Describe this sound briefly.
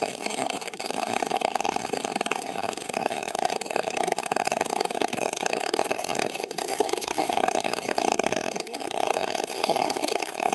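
MIG (gas metal arc) welder with .035 wire laying a fillet weld on raw steel tubing, the arc making a steady, dense crackle.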